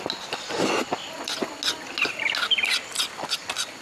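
Chopsticks clicking against a rice bowl several times as rice is shoveled from the bowl held at the lips, with slurping and chewing between the clicks.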